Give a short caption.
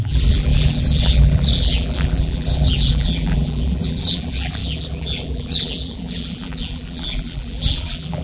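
Small birds chirping rapidly over a low steady rumble.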